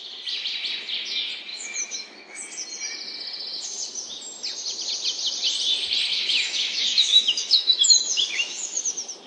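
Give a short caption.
Several songbirds singing and calling over one another, with rapid trills and chirps.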